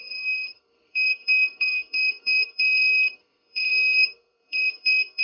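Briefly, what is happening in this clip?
Small lost-model alarm buzzer on an RC model, switched on from the transmitter, beeping loudly in short, high beeps that come in irregular runs of several at a time.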